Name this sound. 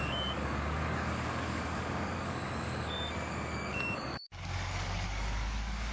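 RC truck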